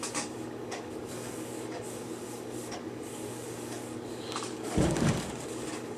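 Clothes iron held pressed on a paper towel over a silicone mat to heat-set crayon on fabric: faint scrapes and small clicks under a steady low hum, then a louder rustle and bump about five seconds in as the iron comes off and the paper towel is handled.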